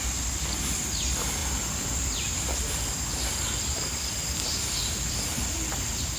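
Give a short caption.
Steady high-pitched drone of insects, with a few faint short chirps and a low rumble of wind or handling on the microphone.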